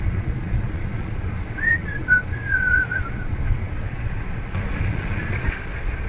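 Bicycle riding along a tarmac path: a steady low rumble of tyres and wind. About two seconds in comes a brief wavering whistle that falls in pitch over about a second and a half.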